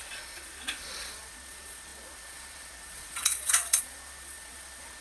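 Light clicks of hand tools against metal sink fittings: a single click about a second in, then three quick clicks a little past the middle, over a faint steady hum.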